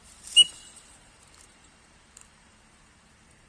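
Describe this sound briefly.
A voice speaking briefly.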